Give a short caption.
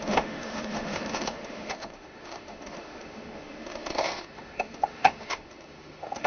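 Hobby knife blade scraping and picking at the edge of cured epoxy resin on a plastic headlight lens, testing whether the resin holds or lifts away.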